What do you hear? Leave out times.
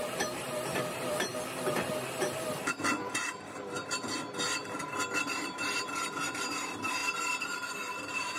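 Lathe cutting tool turning a cast iron truck brake drum, the metal-on-metal cut giving a steady high ringing squeal. The pitch of the squeal changes abruptly several times.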